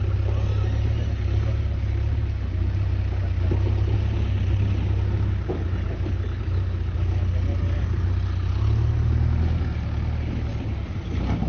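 Diesel engine of heavy machinery running close by: a steady low drone that shifts slightly in pitch a couple of times.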